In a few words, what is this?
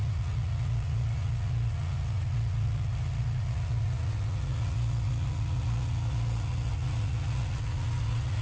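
motorcycle engine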